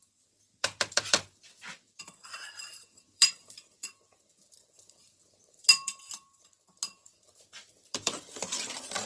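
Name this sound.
spoon in pot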